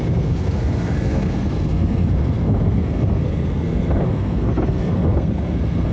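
Steady wind rushing over the microphone of a motorcycle riding along an open road, with the bike's engine and tyre noise mixed in underneath.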